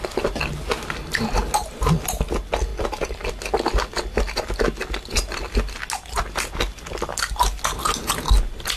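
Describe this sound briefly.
Close-miked wet chewing and biting of a boiled squid and shrimp skewer dipped in red pepper sauce: a dense run of irregular smacking, squelching mouth clicks.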